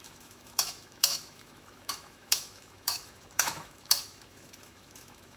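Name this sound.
tongs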